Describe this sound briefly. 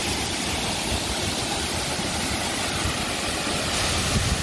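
Waterfall: a steady rush of falling water.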